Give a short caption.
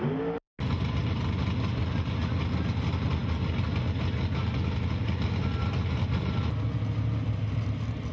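A drag car's engine note rises as it runs away down the strip. After a sudden cut, a Chevy II Nova drag car's engine idles loudly and steadily close up, with a deep, even rumble for the rest of the time.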